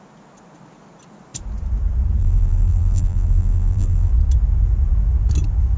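A loud, steady low rumble comes in suddenly about a second in and keeps going, with light clicks of small metal pump parts being handled on the bench over it.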